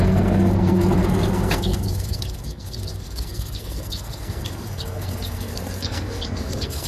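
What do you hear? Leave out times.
Motor vehicles driving past one after another, engine notes rising in pitch as they accelerate.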